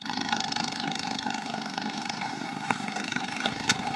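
Steady low background hum with several constant tones, broken only by a few faint clicks near the end.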